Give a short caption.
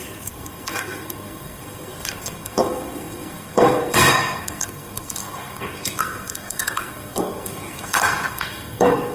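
Hen's eggs being cracked one after another into a glass bowl.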